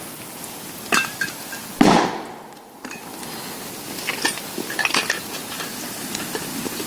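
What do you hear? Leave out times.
Aerosol cans bursting in a brush fire.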